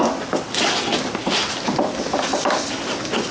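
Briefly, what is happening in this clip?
Gloved hands handling and routing a rubber fuel hose and its plastic fittings in a car's engine bay.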